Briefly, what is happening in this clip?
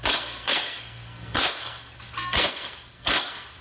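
Gunshots from a practical-shooting course of fire: about twenty loud, sharp shots, mostly in quick pairs, with short pauses between the pairs as the shooter moves between targets.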